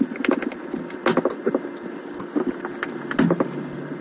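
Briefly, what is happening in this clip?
Scattered small clicks and taps of a screwdriver and tiny crosshead screws being handled and driven back into a Samsung Galaxy A32 phone's frame, coming irregularly, sometimes several in quick succession.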